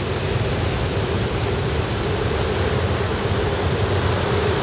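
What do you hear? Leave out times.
Ocean surf breaking and washing over shoreline rocks, a steady rush of surf with louder surges a few times as bigger waves come in.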